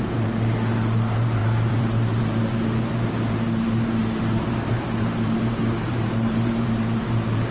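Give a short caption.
Underground subway station ambience: a steady low mechanical hum, with a subway train held or creeping far down the tunnel end of the platform. There are no sudden sounds.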